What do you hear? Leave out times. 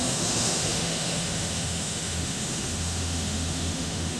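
Diesel bus engine running as it rounds a hairpin bend, over a steady hiss of tyres on the wet road as traffic passes.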